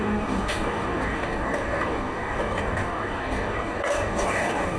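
Small clicks and taps from the parts of a ring light's stand and phone mount being handled during assembly, with one louder knock a little after four seconds in.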